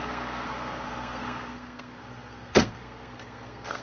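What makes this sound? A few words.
car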